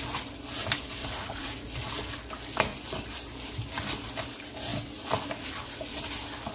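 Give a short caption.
Gloved hand mixing raw chicken leg quarters into a wet mustard marinade in a plastic bowl: irregular squishing with light clicks and taps.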